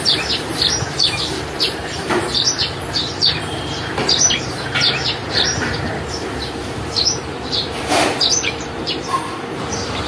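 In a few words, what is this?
bird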